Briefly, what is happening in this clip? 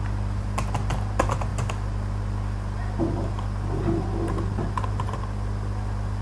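Computer keyboard being typed in several short bursts of keystrokes, over a steady low hum.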